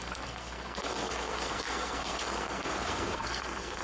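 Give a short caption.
Pot of noodle soup at a rolling boil, bubbling and crackling steadily.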